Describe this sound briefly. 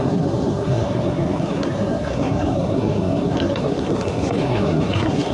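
A boat engine running with a steady hum.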